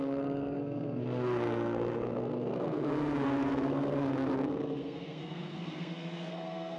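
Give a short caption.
Historic single-seater racing cars' engines running hard on track, several cars heard at once with engine notes rising and falling as they accelerate and lift.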